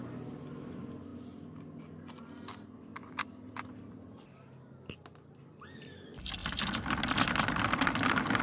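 Glass marbles tipped from a tube into a plastic building-block marble run, clattering and rattling down the track. The dense rattle starts suddenly about six and a half seconds in. Before it there is only a low steady rumble and a few light clicks.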